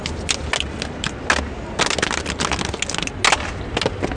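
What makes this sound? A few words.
hand claps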